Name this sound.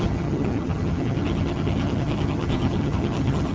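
pencil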